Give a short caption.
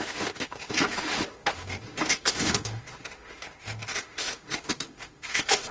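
Scissors cutting through a sheet of paper: a run of faint, uneven snips with paper rustling between them.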